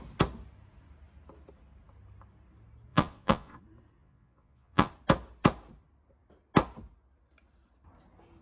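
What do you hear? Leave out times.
Claw hammer driving nails into the pine boards of a wooden door.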